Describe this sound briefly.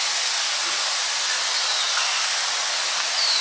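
Steady rain falling on leaves and water, an even hiss, with a few short bird chirps scattered through it.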